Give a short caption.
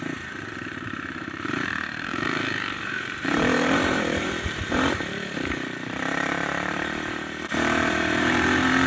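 Dirt bike engine under way on a trail, revving up and down with the throttle.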